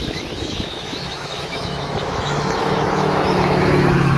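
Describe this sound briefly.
Many birds chirping and chattering in the trees, with road traffic going by.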